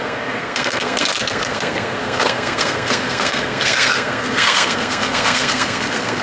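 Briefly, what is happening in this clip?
Steady hiss of heavy rain on a small car's roof together with a portable gas burner running.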